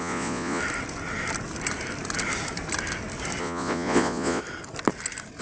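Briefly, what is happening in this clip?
Bicycle being ridden up a climb on asphalt.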